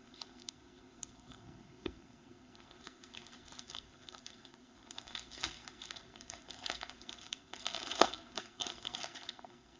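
Foil wrapper of a trading-card pack being handled, torn open and peeled back, crinkling. A few light clicks come first, then the crinkling grows dense about three seconds in, with the sharpest crackle about two-thirds of the way through.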